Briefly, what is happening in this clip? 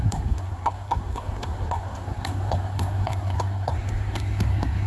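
Wooden pestle pounding chillies, garlic and salt in a wooden mortar.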